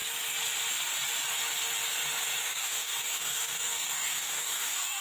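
Corded electric hand drill running steadily as it bores into the wall, with a steady motor whine. About five seconds in the trigger is released and the motor winds down, its pitch falling.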